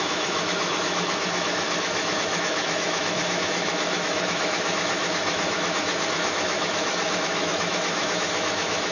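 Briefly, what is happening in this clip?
Thompson boring bar running steadily, its cutting tool taking a dry cut down the cylinder bore of a Mitsubishi L200 engine block: an even, unbroken machine noise with a constant whine through it.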